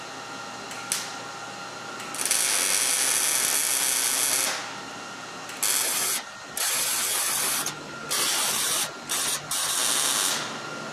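Welder laying short weld beads on a car's exhaust pipe, joining a sleeve pipe in place of a rotted exhaust flange: a steady crackling hiss, one long run of about two seconds about two seconds in, then five shorter bursts.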